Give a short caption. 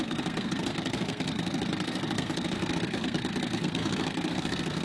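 Junior dragster's single-cylinder engine running at a loud, steady idle.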